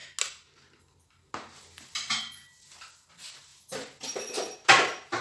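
A metal spoon knocking and scraping against a plastic mixing bowl and hand-mixer beaters while working stiff whipped egg whites. It comes as scattered clicks and scrapes, busiest and loudest in the last two seconds.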